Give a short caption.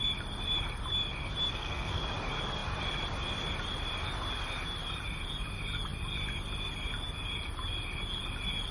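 A steady, high-pitched, evenly pulsing insect trill, like a cricket's chirping, over a low hiss that swells and fades several times.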